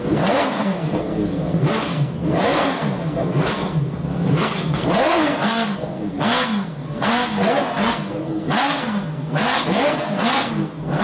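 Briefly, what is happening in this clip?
Ferrari V12 track car engine idling between throttle blips.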